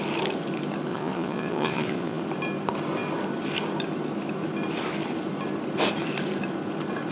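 Hands tossing and squeezing oiled, seasoned strips of beef, peppers and onion in a ceramic bowl: soft, wet squishing and rustling in several short handfuls.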